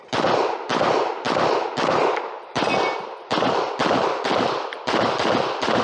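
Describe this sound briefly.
Semi-automatic 9 mm pistol fired in rapid strings of shots, close to the microphone, with three short breaks between strings.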